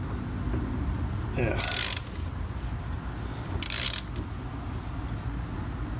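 A 3/8-inch ratchet turning a screw-type caliper piston tool, winding a rear brake caliper piston back into its bore. Two short bursts of ratchet clicking come about two seconds apart, around two and four seconds in, as the handle is swung back.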